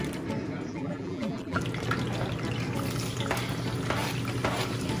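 Sliced onions sizzling in hot oil in a saucepan, stirred with a spatula.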